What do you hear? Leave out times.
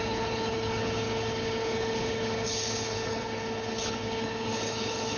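Concrete block off-packing (cubing) machine working.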